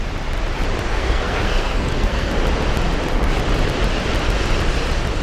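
Steady rushing of a waterfall on the McKenzie River, with wind rumbling on the microphone; it grows a little louder about half a second in.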